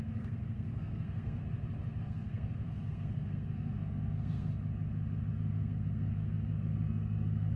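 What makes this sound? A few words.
diesel engine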